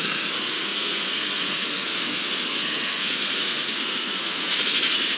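Steady outdoor ambient hiss, with no distinct calls or knocks, a little louder about four and a half seconds in and fading out at the end.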